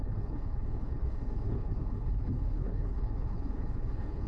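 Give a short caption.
Steady low rumble of a car idling, heard from inside the cabin.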